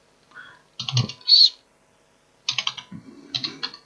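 Computer keyboard being typed on, keys clicking in short runs: a small cluster about a second in, then two quick runs of several keystrokes near the end, as the short command 'lsblk' is entered.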